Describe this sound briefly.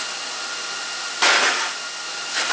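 Steady whirring hum of shop equipment, with several knocks and clanks as square steel tubing pieces are handled on a steel welding table.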